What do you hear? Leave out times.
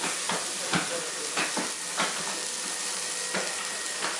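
Sliced vegetables (green pepper, carrot, onion) sizzling as they stir-fry in a wok over a gas burner. A steady hiss runs throughout.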